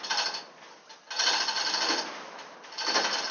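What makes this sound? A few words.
power wrench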